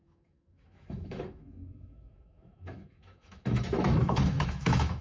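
Plastic laundry basket pulled off the top of a clothes dryer by a cat. There is a brief scrape and a knock, then, about four seconds in, a loud burst of clattering and thuds as the basket and cat fall.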